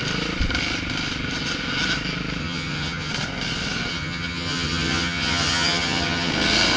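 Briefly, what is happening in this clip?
Dirt bike engine heard from on board, running under load up a hill trail.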